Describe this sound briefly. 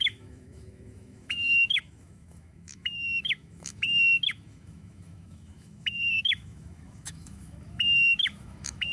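Red-headed tailorbird calling.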